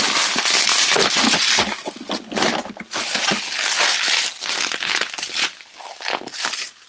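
Plastic bubble wrap crinkling as it is pulled out of a cardboard box and handled. The crinkling is dense and continuous for about five seconds, then comes in shorter spells that die away near the end.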